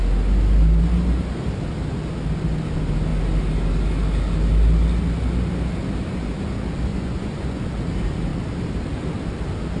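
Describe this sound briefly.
Steady low rumble and hiss inside a car standing at a red light.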